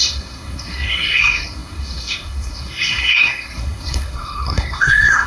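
Garden birdsong: sparrows chirping in short bursts throughout, and a single falling whistled call near the end, typical of a black-naped oriole. Two faint sharp clicks about four seconds in.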